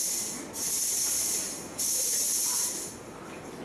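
Repeated loud hissing, about one long hiss a second, three in a row, stopping about three seconds in.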